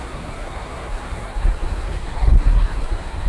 Guanxi Township, Hsinchu County - The sound of water
Walking along the river side, Walking from upstream to downstream direction, Binaural recording, Zoom H6+ Soundman OKM II
Guanxi Township, Hsinchu County, Taiwan, December 2013